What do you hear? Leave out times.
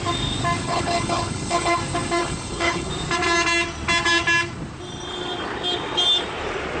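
Busy city traffic with vehicle horns honking over the steady rumble of bus and car engines.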